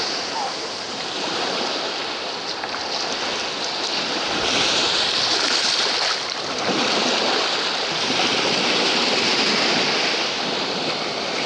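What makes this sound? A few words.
rushing noise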